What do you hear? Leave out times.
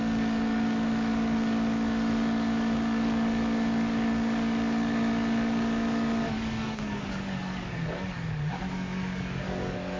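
Matra Jet 6's Renault Gordini 1296 cc four-cylinder engine at full throttle, heard from inside the cockpit, holding a steady high note down a long straight.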